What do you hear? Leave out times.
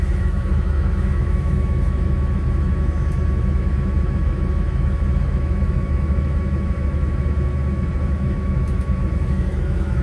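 Aircraft deicing truck's engine and fluid pump running steadily, heard from inside the cab while the boom nozzle sprays. There is a deep drone with thin steady whines above it that shift in pitch a couple of times.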